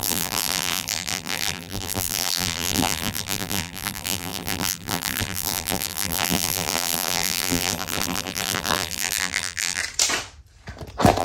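Plastic wrapping crinkling and tearing with many small crackles as a Zuru 5 Surprise toy capsule ball is unwrapped, then a brief pause and one sharp click about a second before the end.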